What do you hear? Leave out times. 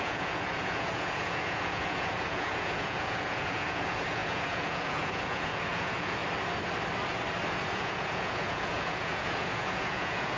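A heavy engine running steadily.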